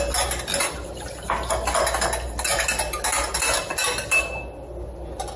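Wire whisk beating chia seeds into almond milk in a glass bowl: quick clinking strokes of the wires against the glass, with a short lull about half a second in, tailing off near the end.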